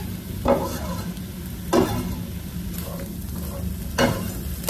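Diced onions sizzling in hot oil in a skillet, with four sharp clacks and scrapes of a knife against the pan and cutting board as the onions are pushed off the board and spread out.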